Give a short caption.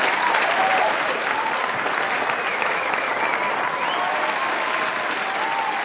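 Audience applauding and cheering, dense clapping with scattered voices rising and falling over it.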